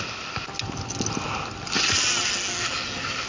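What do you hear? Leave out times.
Handling noise in an inflatable fishing boat while a just-caught pike is unhooked: irregular knocks, clicks and rustling bursts, with some water sloshing.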